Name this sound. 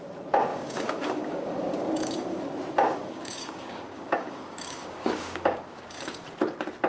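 ratchet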